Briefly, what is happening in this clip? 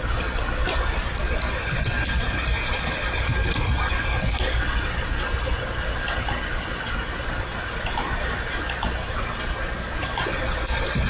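Computer keyboard typing in short, scattered bursts of key clicks.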